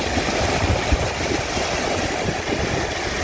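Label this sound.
wind and waves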